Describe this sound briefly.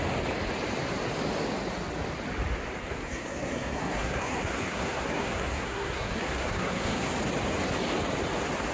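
Small, calm waves breaking and washing up onto a sandy beach.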